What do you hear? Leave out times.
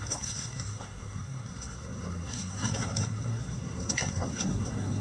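Backyard chickens clucking softly while they peck at scattered feed, with small pecking and scratching clicks on the dirt.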